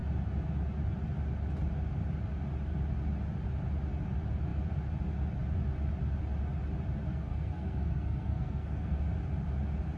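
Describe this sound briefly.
Steady low rumble inside a London double-decker bus, heard from the upper deck as the bus runs slowly and stands in traffic, with a faint steady hum over it.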